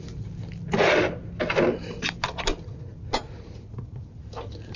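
Hands working small steel seat-mounting hardware on a John Deere Gator TX seat bracket: scattered light clicks and knocks as washers, spacers and nuts are worked onto the studs, with a louder rubbing noise about a second in.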